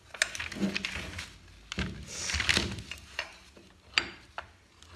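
Plaster piece mold being handled and taken apart by hand: hard plaster pieces clicking and knocking against each other, with a stretch of scraping about two to three seconds in.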